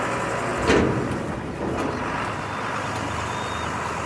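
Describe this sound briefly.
Steady rumble of vehicle engines.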